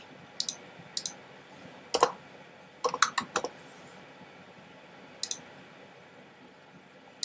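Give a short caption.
Scattered sharp clicks on a quiet background, singly and in pairs.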